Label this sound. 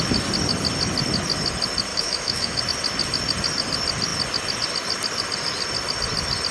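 insect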